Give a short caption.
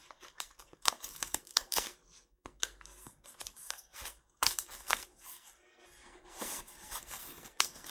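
Cardboard vinyl record mailer being torn open by hand: scattered rustles and clicks of handling.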